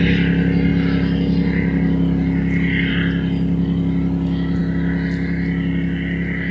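Distant motorboat engine droning steadily across the water, slowly fading.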